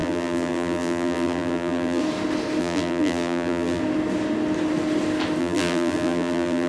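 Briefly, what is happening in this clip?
A steady low hum at an even level.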